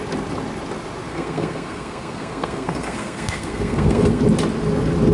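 Rain falling steadily during a severe thunderstorm, with scattered drops ticking close by. A deep rumble of thunder builds from about three and a half seconds in and grows louder toward the end.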